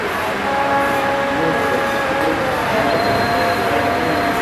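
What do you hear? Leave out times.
Devotional singing: a voice holding long, drawn-out notes.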